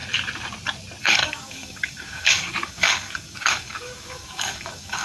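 Crisp papadam being broken and crunched: a string of sharp crackles, the loudest snap about a second in.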